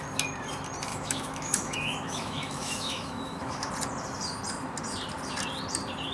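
Birds chirping and singing in short, repeated calls, with a few light clicks as small screw terminals are done up by hand on a battery pack.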